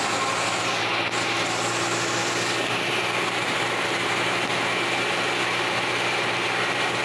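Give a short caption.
Cabin noise of a Volksbus 17-230 OD diesel city bus at cruising speed: a steady engine drone under the hiss of tyres on a wet road.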